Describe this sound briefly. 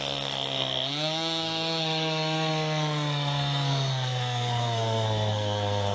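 Gasoline chainsaw cross-cutting a large cottonwood log, its engine speed sagging and recovering over and over as the chain bites into the wood.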